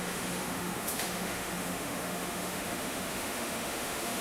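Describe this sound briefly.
Ceramic tile production-line machinery running: a loud, steady mechanical din from roller conveyors and belt-and-pulley drives, with a steady low hum underneath.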